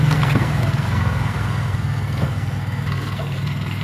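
Steady low hum of an industrial sewing machine's electric motor running idle, the machine not stitching, with a few faint handling clicks in the first second.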